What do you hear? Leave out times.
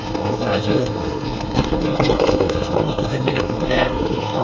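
Car cabin sound while driving.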